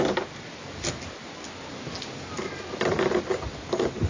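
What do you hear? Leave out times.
Peso coins clinking as they are stacked by hand on a table.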